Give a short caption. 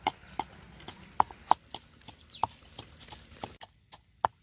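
Stone pestle pounding chillies and garlic in a mortar.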